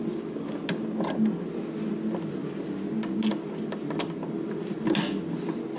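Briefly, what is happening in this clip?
Small metal engine parts being handled and fitted into a motorcycle's aluminium crankcase half: scattered light clinks and taps.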